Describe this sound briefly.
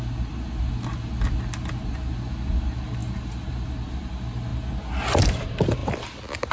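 Steady low hum of room or appliance noise with faint taps while candles are set into a cake.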